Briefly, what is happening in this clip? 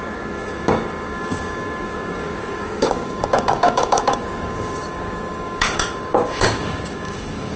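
Clicks and taps from handling a handheld roast colour meter and its ground-coffee sample dish on a bench. There is a single click.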